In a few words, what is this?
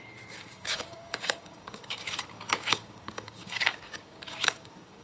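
playing cards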